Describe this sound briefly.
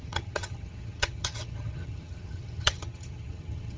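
Scattered light clicks and taps, about a dozen at irregular intervals, from handling the opened MacBook Pro's parts by hand and with tools, over a steady low hum.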